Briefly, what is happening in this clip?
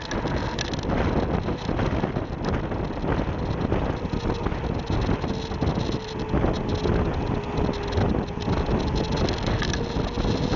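Kaabo Wolf King GT electric scooter riding on asphalt: steady wind and road rumble at the deck-mounted action camera, with a faint electric-motor whine that drifts up and down with speed.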